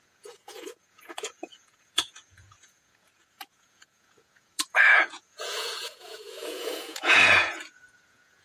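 A man eating cooked snails by hand: light clicks of shells being handled, then two loud sucking slurps, about five and seven seconds in, as snail meat is drawn out of the shells, with softer mouth noises between.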